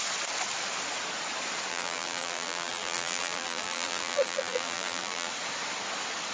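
River water rushing steadily, with two short chirps about four and a half seconds in.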